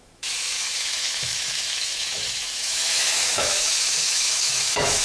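Butter and olive oil sizzling in a hot cast-iron skillet: a steady hiss that starts suddenly about half a second in and grows a little louder about three seconds in as more olive oil is poured in. A few short knocks sound near the end.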